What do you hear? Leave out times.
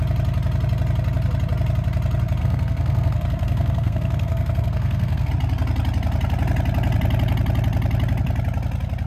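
Harley-Davidson Fat Boy 114's Milwaukee-Eight 114 V-twin idling steadily through an aftermarket Big Radius two-into-two exhaust.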